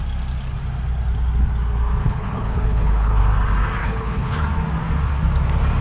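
Outdoor noise: a steady low rumble of wind on the microphone, with a broad traffic-like wash that swells about halfway through and again near the end.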